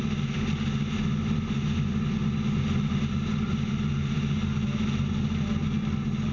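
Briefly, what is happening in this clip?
Motorcycle engine running steadily at highway cruising speed, heard close up from a camera mounted on the bike, with a constant rush of wind and road noise over it.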